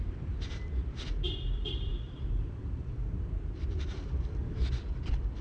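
2018 SE Bikes Big Flyer BMX being ridden over city pavement, heard as a steady low rumble of wind on the microphone and tyre noise. A few sharp knocks come through, and a brief high squeal sounds about a second in.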